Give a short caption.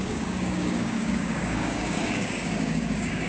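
Motorcycle engine idling steadily, a low even hum.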